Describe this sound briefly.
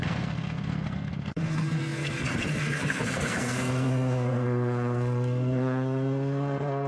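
Rally car engine under hard acceleration.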